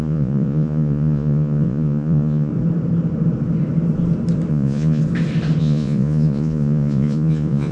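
Steady low electrical hum, with light plastic clicks and rattles in the second half as a GEPRC CineLog 35 cinewhoop frame and its small parts are handled during assembly.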